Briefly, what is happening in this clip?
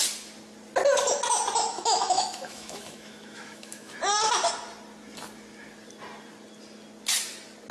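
A baby laughing in fits.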